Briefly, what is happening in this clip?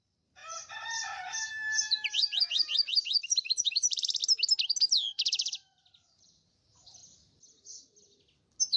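European goldfinch singing in four bursts of fast, high twittering trills and buzzy notes, with short pauses between the phrases.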